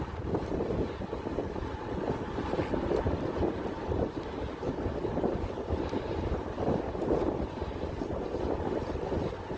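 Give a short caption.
Wind rushing over the microphone on a moving road bike, an uneven rumble that swells and dips.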